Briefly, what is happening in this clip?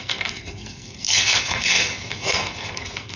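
Packaging of a liquid lipstick being torn open and handled.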